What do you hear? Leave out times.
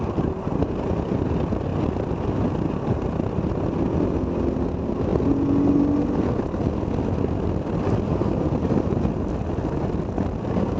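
KTM motorcycle engine running while riding, over steady wind and road noise.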